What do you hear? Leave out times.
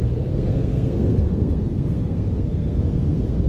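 Automatic car wash machinery heard muffled from inside the car: a steady, loud low rumble.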